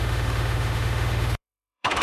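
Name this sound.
tractor engine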